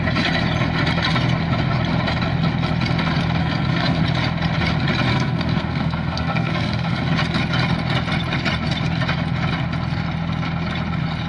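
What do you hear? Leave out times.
Mini tractor's diesel engine running steadily under load, driving a rotavator that churns through dry soil.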